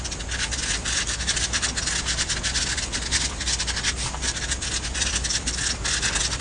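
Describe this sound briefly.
Marker pen scratching across a white writing surface as it writes in quick strokes.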